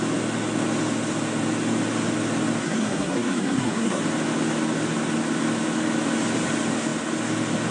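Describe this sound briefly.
2013 Sanger V237 wake boat's inboard engine running at a steady hum at surf-wave speed, mixed with the rush of the wake behind the boat.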